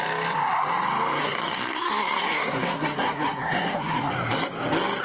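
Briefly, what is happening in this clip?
Chevrolet Corvette C3's V8 engine revving up and down repeatedly while the rear tyres spin and squeal in a smoky slide.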